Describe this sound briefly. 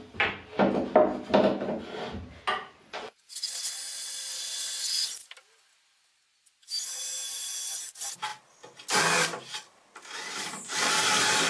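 Woodworking handling sounds: pine boards and a clamp knocking and sliding on a workbench while a jig is assembled.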